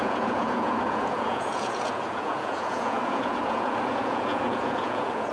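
Steady outdoor street background noise, a continuous traffic-like hum and hiss with no clear single event.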